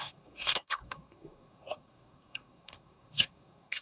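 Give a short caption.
Close-up handling of makeup tools and containers.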